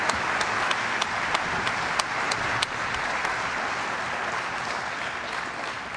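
Audience applauding, with one pair of hands clapping sharply about three times a second through the first half. The applause slowly dies away toward the end.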